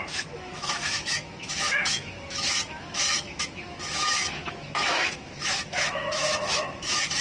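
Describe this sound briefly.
A small steel trowel scraping and pressing patches of cement plaster onto a rough hollow-block wall: many short, irregular scrapes of the blade on the render.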